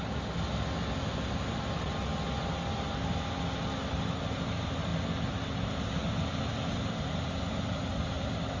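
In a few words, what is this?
machine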